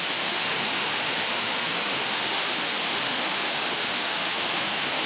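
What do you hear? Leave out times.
Water rushing over small rocky cascades in a shallow stream, a steady rush.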